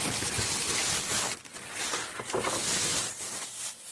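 Close, scratchy rustling and scraping handling noise as a stiff molded cardboard packing tray is moved about against the microphone. It stops suddenly near the end.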